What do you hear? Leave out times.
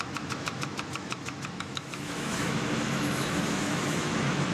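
Chef's knife rapidly chopping shallots on a round wooden cutting board.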